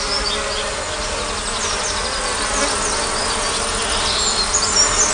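Bees buzzing steadily, with short high chirps over the buzz, most of them near the end.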